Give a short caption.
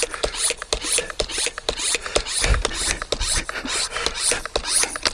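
Hand pump of a pressure sprayer being worked to pressurise its tank.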